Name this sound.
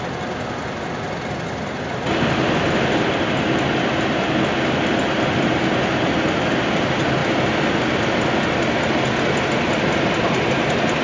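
locomotive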